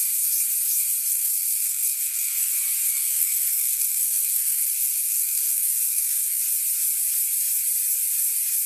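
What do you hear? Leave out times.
A model steam engine cylinder's port face being rubbed by hand on wet-and-dry abrasive paper, wetted with lubricant: a steady, high-pitched scraping hiss as the face is cleaned up flat.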